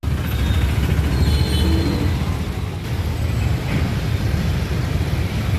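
Steady low rumble of street traffic, with the sound cutting out for an instant just after the start.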